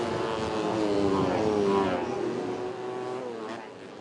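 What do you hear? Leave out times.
Racing 150cc four-stroke underbone motorcycles, several engines revving at differing pitches.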